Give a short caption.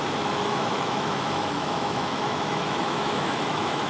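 Boeing 757 cabin noise on the landing approach: the turbofan engines and the rushing airflow heard through the fuselage, a steady, unbroken noise with a thin, held whine running through it.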